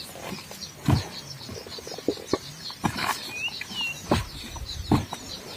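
Handling noises from a fishing net being worked on a styrofoam float: rustling and a few sharp knocks, the loudest about a second in. A bird gives a short two-note whistle twice, at the start and about three and a half seconds in, over faint high chirping of other birds.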